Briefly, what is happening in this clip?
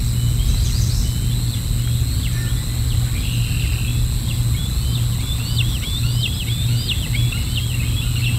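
Birds chirping outdoors: many short, high chirps come in quick succession throughout, with a few longer sliding notes, over a steady low hum.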